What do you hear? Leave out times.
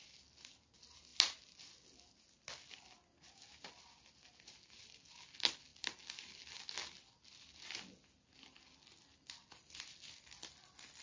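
Packaging being torn open and crinkled by hand, as a prize parcel is unwrapped.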